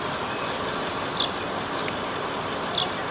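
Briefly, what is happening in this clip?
Strong wind, a steady rushing noise.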